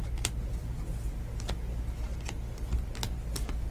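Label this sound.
trading cards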